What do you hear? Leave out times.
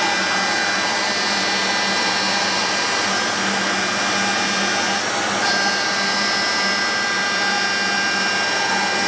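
Self-built CNC milling machine with an end mill cutting a metal plate: a steady machining noise with a hiss beneath and several steady high whining tones.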